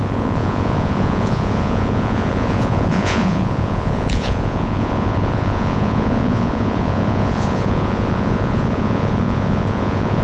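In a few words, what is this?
spray gun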